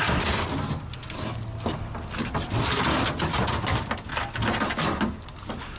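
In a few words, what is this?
scrap metal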